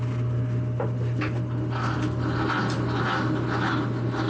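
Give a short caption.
Hobart H600 60-quart commercial mixer.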